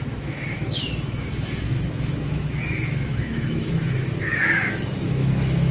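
A crow cawing three times, a couple of seconds apart, the third call the loudest. There is a brief high falling whistle about a second in, and a low steady hum throughout.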